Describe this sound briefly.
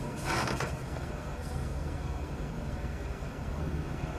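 Steady low background hum.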